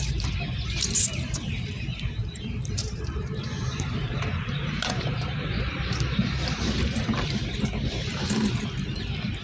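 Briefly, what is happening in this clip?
Water trickling and dripping out of boiled moringa flowers squeezed by hand over a perforated steel colander, with scattered small splashes and ticks.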